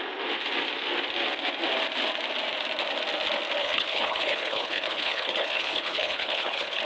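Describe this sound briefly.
Countertop electric blender switched on and running steadily, grinding falsa berries into pulp for sharbat.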